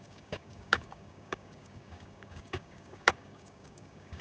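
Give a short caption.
Metal spoon clicking and scraping against a clear plastic container while stirring raw chicken pieces in a wet marinade with egg.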